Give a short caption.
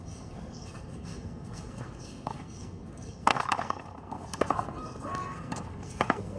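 A paddleball rally.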